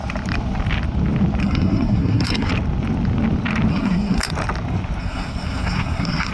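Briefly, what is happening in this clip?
Bicycle riding over city paving: steady wind rush and rumble on the bike-mounted camera's microphone, with frequent sharp clicks and rattles from the bike.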